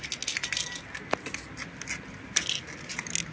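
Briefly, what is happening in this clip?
Cats eating dry kibble from plastic plates: irregular crunching and clicking of the pellets.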